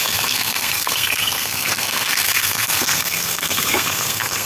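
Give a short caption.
Chicken pieces deep-frying in hot oil in a steel kadai, a steady crackling sizzle, while a metal slotted spoon stirs them and lifts them out.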